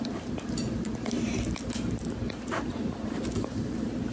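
Wooden spoon stirring softened butter in a glass bowl: faint, scattered clicks and scrapes as the spoon knocks and drags against the glass.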